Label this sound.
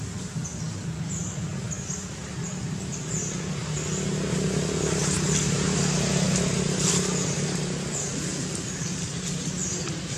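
vehicle engine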